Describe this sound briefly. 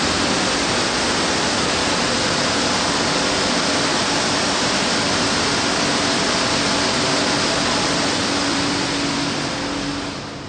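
Eleven-brush automatic tunnel car wash running: water sprays hissing and rotating brushes churning against a car, over a steady motor hum.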